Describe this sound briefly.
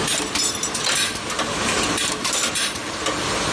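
Multi-spindle door-hinge drilling and chamfering machine running, its spindle motors humming under a continuous rapid clatter and clinking of steel hinge leaves.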